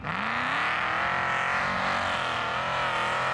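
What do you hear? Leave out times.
Open-exhaust Ford mud truck engine revving hard as the truck churns through deep mud on bogger tyres.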